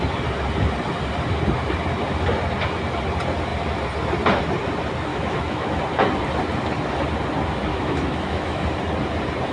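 Hydraulic excavators working earth: a steady diesel engine rumble, with two sharp knocks near the middle, about two seconds apart.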